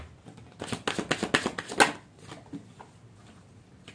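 A deck of oracle cards being shuffled by hand: a quick run of crisp card clicks and flutters that stops about two seconds in.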